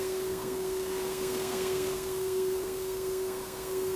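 A faint, steady hum on one unchanging mid-low pitch, over light background hiss.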